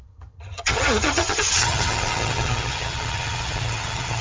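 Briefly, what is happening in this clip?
Ford 7.3-litre gasoline V8 starting after sitting about an hour.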